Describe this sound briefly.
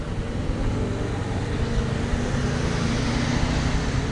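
Cars driving through an intersection: engine sound of vehicles pulling away.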